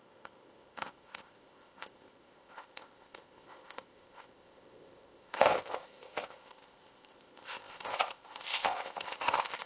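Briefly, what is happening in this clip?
Close handling noise of cardboard and paper.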